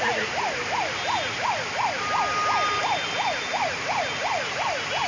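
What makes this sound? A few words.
siren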